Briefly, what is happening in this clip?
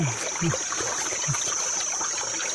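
Forest ambience: a steady high insect drone over a constant watery hiss.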